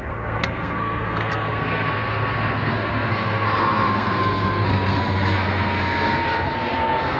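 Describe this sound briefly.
Propeller-driven light aircraft flying overhead.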